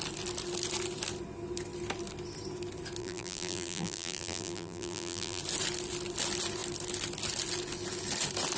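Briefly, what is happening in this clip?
Clear plastic bags crinkling and rustling as hands open them and pack bread and boxed drinks inside. The rustling comes in irregular handfuls.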